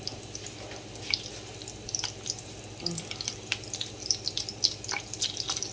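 Butter melting into olive oil in a hot pan, giving faint, scattered crackles and pops that come more often near the end, over a low steady hum.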